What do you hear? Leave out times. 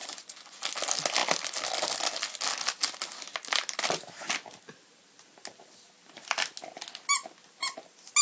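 A dog tearing and chewing at crinkly plastic packaging from a dog's Christmas stocking, in patchy bursts of crackling and tearing.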